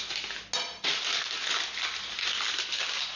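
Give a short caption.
A sheet of printed paper being sliced through by a freshly sharpened Global chef's knife held against the edge in the air, a paper-cutting test of sharpness.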